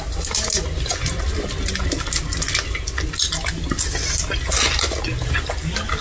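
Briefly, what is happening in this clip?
Two people chewing a chewy caramel candy with closed mouths.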